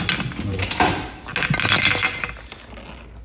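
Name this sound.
metal parts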